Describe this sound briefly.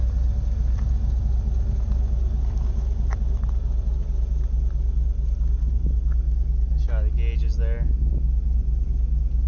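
A 2017 GM L83 5.3-litre V8 swapped into a 2004 Jeep Wrangler LJ, idling with a steady low rumble.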